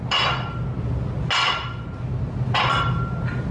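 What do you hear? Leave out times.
Barbell and iron weight plates clinking with each bench-press rep.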